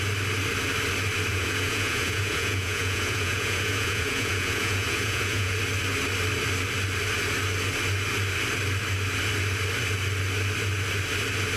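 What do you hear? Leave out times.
Van's RV-9A light aircraft's piston engine and propeller droning steadily in flight, a constant low hum with a hiss of airflow over it.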